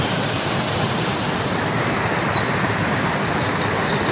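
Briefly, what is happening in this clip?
Steady rush of flowing creek water.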